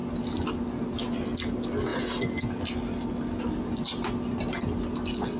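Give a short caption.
Two people eating chicken in sour broth with their hands: wet chewing, lip smacks and finger-sucking, heard as scattered short clicks over a steady low hum.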